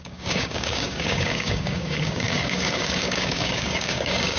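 Crinkly packaging being handled: an irregular run of small crackles and rustles as the new camcorder is unwrapped.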